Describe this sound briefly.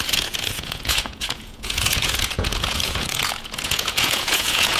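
Baking paper crinkling and rustling in irregular bursts as it is lifted and rolled around a sheet of raw minced beef.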